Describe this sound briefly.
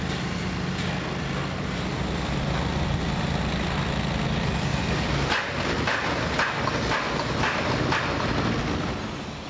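Heavy construction machinery at work.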